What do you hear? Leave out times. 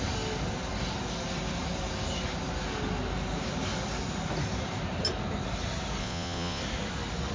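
A handful of sharp metallic clinks from hand tools and bolts against a truck's clutch and flywheel assembly during a clutch replacement.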